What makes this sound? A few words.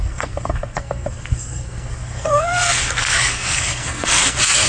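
cat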